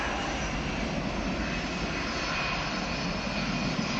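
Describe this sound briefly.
Boeing 757 freighter's twin turbofan jet engines running at low taxi thrust as the aircraft rolls past: a steady high whine over a rushing roar, holding an even level without spooling up.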